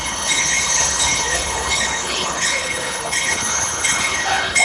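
Amtrak P42 diesel locomotive's engine running with a steady low rumble as it is turned on a turntable, with a high-pitched metallic squeal that comes and goes.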